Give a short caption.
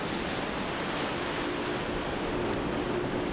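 Surf and rushing water with wind buffeting the microphone.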